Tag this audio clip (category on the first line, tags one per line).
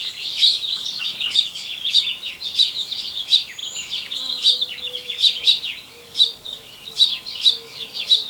Soundscapes > Nature
bees
nature
field-recording
ambience